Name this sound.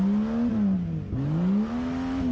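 car engine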